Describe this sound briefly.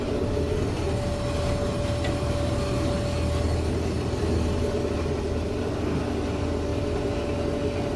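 Metal-cutting band saw running steadily, a constant hum with a steady whine, as it cuts 2-inch square steel tubing.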